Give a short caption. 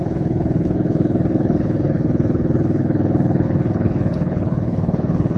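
A small engine running steadily with a fast, even pulse, growing somewhat louder over the stretch.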